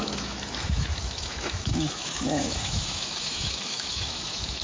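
Fish sizzling on a grill, a steady hiss.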